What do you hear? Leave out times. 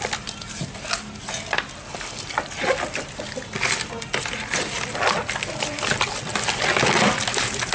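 Hands rubbing and squeezing a raw whole chicken in a plastic basin as seasoning is worked into it: irregular wet squelches and small clicks.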